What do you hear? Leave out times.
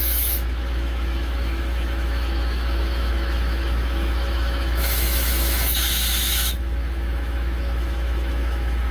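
Mitsubishi FA-20 CNC wire EDM machine running: a steady low hum with the hiss of water flushing around the wire guides. The hiss drops away and comes back several times.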